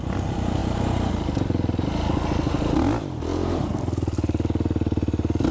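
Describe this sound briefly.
Yamaha Raptor 700R quad's single-cylinder four-stroke engine running under load, its revs rising and falling on the hill climb.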